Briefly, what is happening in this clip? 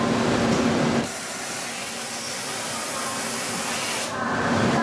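DMG Mori Seiki 11-axis mill-turn machining center running with a steady mechanical hum.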